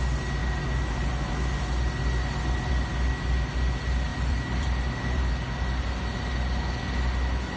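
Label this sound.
paving machinery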